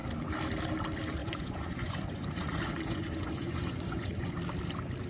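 Long-handled paddy weeder (sorok) pushed through the water and mud of a flooded rice field, sloshing and trickling, over a steady low rumble.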